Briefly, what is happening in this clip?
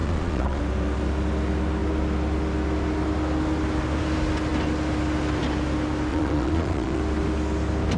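Caterpillar hydraulic excavator's diesel engine running steadily under digging load, with a steady hydraulic whine over a deep hum.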